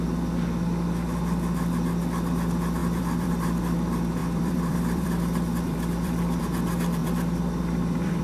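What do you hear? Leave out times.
A steady low machine hum.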